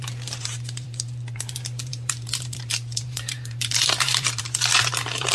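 Clear plastic sleeve crinkling as it is handled and opened to pull out the papers inside: soft rustles at first, then louder, busier crinkling from about three and a half seconds in.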